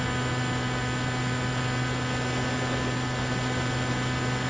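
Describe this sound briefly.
FX-79 Buffalo flying wing's electric pusher motor and propeller droning at a steady throttle, picked up by the onboard camera, with air rushing past the airframe. The pitch holds steady throughout.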